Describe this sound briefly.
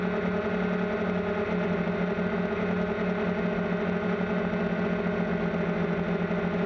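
DJI Phantom quadcopter's electric motors and propellers whining steadily, heard from the camera mounted on the drone itself.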